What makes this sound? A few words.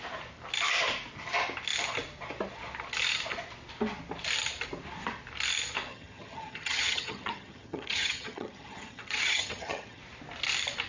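ratchet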